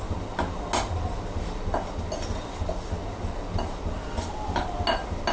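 Metal spoon stirring a dry flour and milk-powder mix in a glass bowl, with light irregular clinks of the spoon against the glass.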